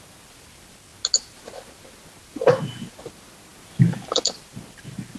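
Computer mouse clicking over near silence: a quick double click about a second in and two or three more clicks a few seconds later, with faint low rustles between.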